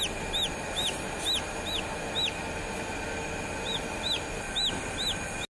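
Newly hatched chick peeping: a run of short, high, rising-and-falling peeps, about three a second, that pauses for over a second midway and then picks up again.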